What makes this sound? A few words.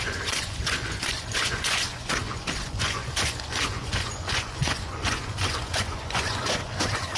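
footsteps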